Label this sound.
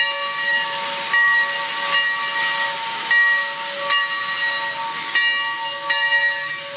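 steam whistle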